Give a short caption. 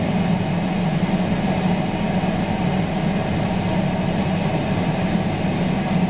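Heavy diesel farm machinery running steadily: a constant low engine drone with a hum of driven machinery above it that does not change for the whole stretch.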